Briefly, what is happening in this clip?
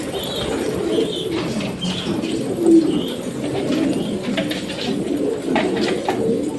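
A crowd of domestic pigeons cooing continuously, many low coos overlapping, with a few brief clicks here and there.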